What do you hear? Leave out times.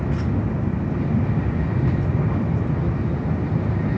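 Steady rumble and rushing noise from inside a Shinkansen bullet train travelling at speed.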